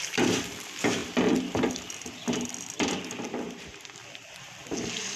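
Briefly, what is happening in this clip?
Beaten egg sizzling in hot oil in a non-stick frying pan, a steady soft hiss.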